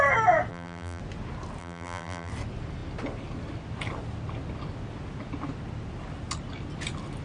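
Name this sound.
rooster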